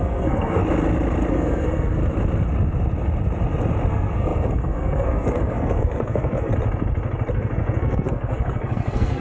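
Onboard sound of a dual-sport motorcycle riding a dirt trail: the engine running steadily under way, mixed with dense wind noise on the camera microphone.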